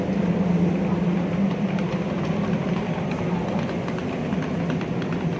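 A steady low mechanical hum from running machinery, under the general noise of a busy outdoor street market.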